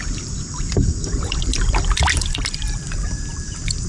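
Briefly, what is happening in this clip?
Water splashing and sloshing in a shallow plastic tub as a hand moves among koi and goldfish and lifts them. The splashes are small and irregular.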